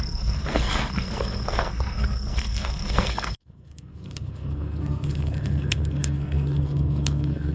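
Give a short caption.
Rustling and crunching of people moving in forest undergrowth, with small clicks and a steady high whine in the background.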